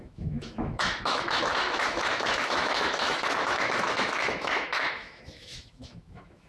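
Audience applauding: a few scattered claps, then full clapping for about four seconds that dies away near the end.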